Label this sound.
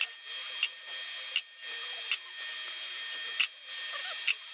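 engine valves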